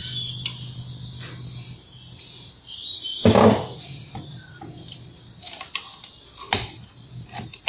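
Small metal clicks and knocks from hand work inside an RD28 diesel injection pump, as its internal parts are worked loose with a pickup tool. One louder clatter comes about three and a half seconds in, with a few sharp clicks near the end.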